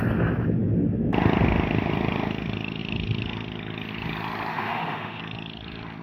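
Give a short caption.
Small waves washing onto a sandy beach, with wind on the microphone and a steady low hum underneath.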